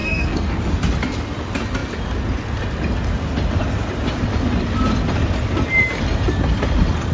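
Double-stack intermodal freight cars rolling past: a steady low rumble of steel wheels on the rails, with scattered clicks and a few brief, high wheel squeaks.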